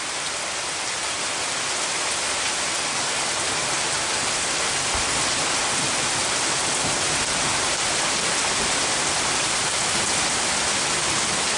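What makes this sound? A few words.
steady noise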